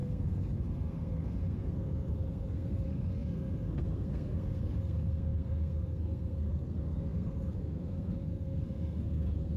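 Jet airliner cabin noise during the climb after takeoff: a steady, loud low roar of engines and airflow with a constant hum running through it.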